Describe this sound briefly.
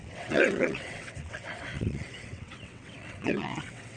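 Dogs growling and barking as they play-fight.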